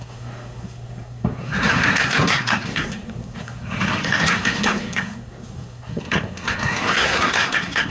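Small plastic pull-along toy train clicking and rattling as it is dragged over a hardwood floor, in three bursts of rapid clicks a couple of seconds apart.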